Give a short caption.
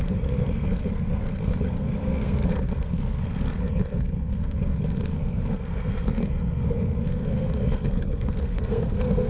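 Cyclocross bike being ridden in a race: a loud, steady low rumble of wind buffeting and rolling noise on the rider's camera microphone, with a few faint clicks and rattles.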